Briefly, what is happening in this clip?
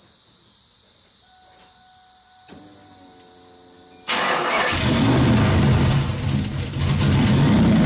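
Turbocharged 2003 Ford Mustang Mach 1's 4.6-litre DOHC V8 being started.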